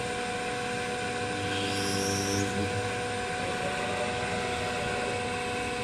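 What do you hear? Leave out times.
Makera Carvera desktop CNC mill at work with a 30-degree V-bit: its belt-driven brushless spindle gives a steady whine.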